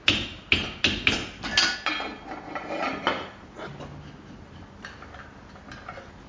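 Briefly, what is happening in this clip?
Metal hand tools clinking and clattering in irregular bursts on a Vespa GS 150 engine's cylinder and head, as pliers and a torque wrench are worked on it.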